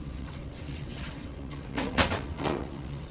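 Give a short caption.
Steady low background hum.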